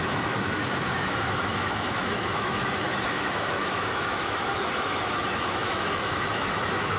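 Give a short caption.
Long freight train of red double-deck car-carrier wagons rolling past close by.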